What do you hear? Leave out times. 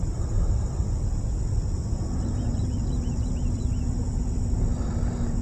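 Steady, high-pitched insect chorus, a continuous even buzz, over a low steady rumble.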